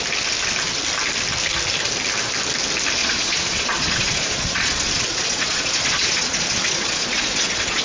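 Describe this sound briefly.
Electric train rolling slowly past close by: a steady hiss of wheels on rails, thick with fine crackling clicks, that grows gradually louder.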